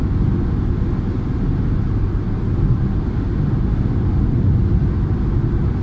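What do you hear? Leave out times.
Steady low rumble of a car driving at highway speed, heard from inside the cabin: tyre and road noise with the engine running underneath.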